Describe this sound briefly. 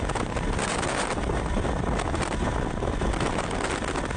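Wind buffeting the microphone while riding in the open along a road, mixed with vehicle engine and traffic noise.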